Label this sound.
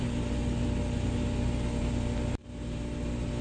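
spoon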